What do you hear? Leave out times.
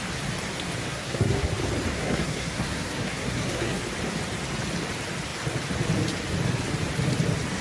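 Truck-wash jets spraying water and coloured foam onto the side of a tow truck: a steady, rain-like hiss of spray drumming on the cab and fuel tank.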